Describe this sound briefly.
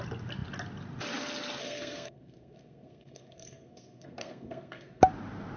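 Household handling sounds.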